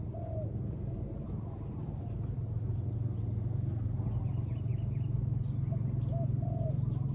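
Spotted dove cooing, two short low coos near the start and another pair about five and a half seconds in, over a steady low rumble that is the loudest sound. Faint chirps of small birds come and go.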